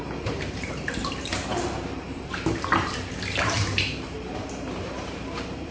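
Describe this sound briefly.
Banana leaves being rinsed in a stainless steel kitchen sink: water splashing and dripping as the wet leaves are swished and lifted out.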